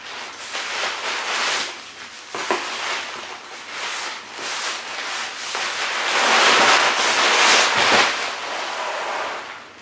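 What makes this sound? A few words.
sleeping pad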